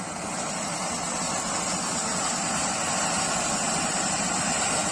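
A tubri, a clay-pot fountain firework, spraying sparks with a steady rushing hiss that grows a little louder.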